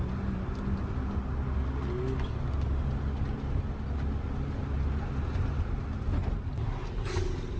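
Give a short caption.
Motorhome engine running steadily as the vehicle drives, a low, even rumble heard from inside the cab.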